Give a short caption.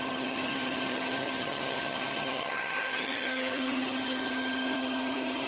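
A small wet/dry shop vacuum runs steadily as its hose nozzle sucks debris from carpet, giving a steady motor hum over rushing air. The suction noise swells briefly a few times as the nozzle moves.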